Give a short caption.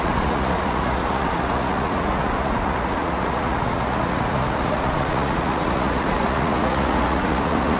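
Steady city road traffic: cars and other motor vehicles running past on a busy road, with a low engine hum rising and fading.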